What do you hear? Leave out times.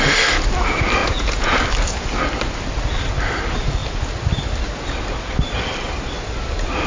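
Wheelchair rolling over an uneven temple path.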